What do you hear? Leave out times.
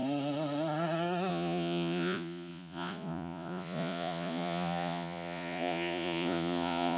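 Motocross dirt bikes revving hard on a dirt track. Their engine notes climb and drop again and again as they change gear and ease off for corners, and at times two or more bikes overlap. The sound is loudest as the bikes come by near the microphone.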